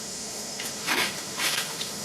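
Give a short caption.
Young macaque quietly chewing a small bit of food.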